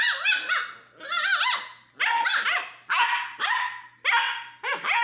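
Eight-week-old basset hound puppy barking in a quick run of short, high-pitched yaps, about two a second: play barking while the puppies wrestle.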